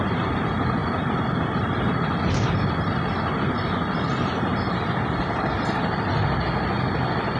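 Steady background noise with a low rumble, broken by one sharp click about two and a half seconds in.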